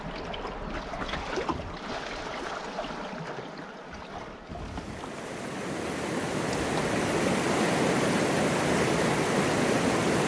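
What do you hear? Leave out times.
Rushing water of a river stream.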